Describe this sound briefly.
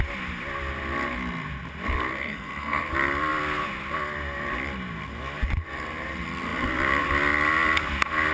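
Dirt bike engine revving up and down through the gears as it is ridden hard on a dirt track.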